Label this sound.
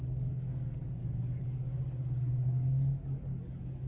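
rumble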